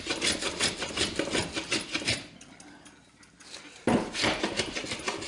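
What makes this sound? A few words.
hand plane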